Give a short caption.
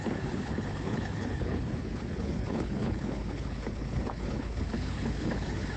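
RKS Azure 50 Pro 50 cc scooter running at riding speed on a gravel road, with the tyres crunching and small stones clicking.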